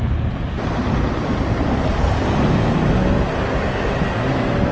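Road traffic, with a car driving past in the second half.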